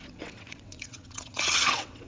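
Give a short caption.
Close-miked eating of crunchy nachos.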